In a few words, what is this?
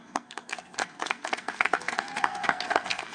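applause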